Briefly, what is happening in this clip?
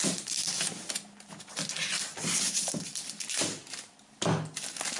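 Clear plastic shrink-wrap being slit with a knife and peeled off a metal tin box, crinkling and crackling in irregular bursts with a few sharp clicks.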